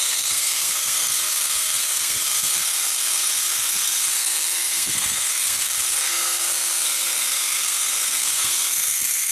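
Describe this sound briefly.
A 4.5-inch angle grinder starts up and cuts through a clamped strip of sheet metal with an abrasive disc. The steady motor whine runs under the hiss and rasp of the disc biting into the steel.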